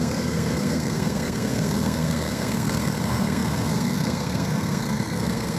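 A field of Briggs & Stratton LO206 four-stroke kart engines running together at a race start. They form a steady, dense drone in which no single engine stands out.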